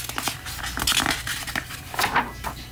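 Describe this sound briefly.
A paperback picture book's page being turned by hand: several short papery rustles and swishes.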